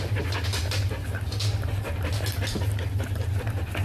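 Dog panting close to the microphone in quick, irregular breaths, over a steady low hum.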